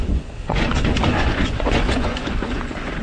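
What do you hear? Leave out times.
Mountain bike riding fast down a rocky dirt trail: tyres crunching over rock and loose dirt, the bike rattling and clattering over bumps. Wind buffets the microphone with a steady low rumble.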